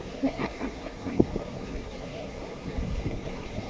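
Shallow water sloshing and swishing as a metal detector's search coil is moved through it, with light wind on the microphone and one sharp click about a third of the way in.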